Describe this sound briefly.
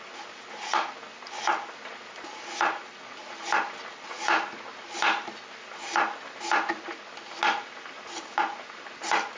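Kitchen knife cutting carrot on a plastic cutting board.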